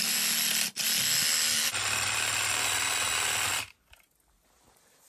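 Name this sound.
reciprocating saw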